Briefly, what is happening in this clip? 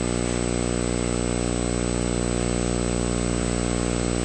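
Metal lathe running with a steady, even hum as a knurling tool is fed against the turning workpiece.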